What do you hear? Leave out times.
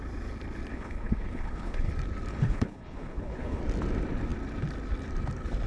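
Steady low rumble of a small fishing boat moving under outboard power, with wind on the microphone and water noise.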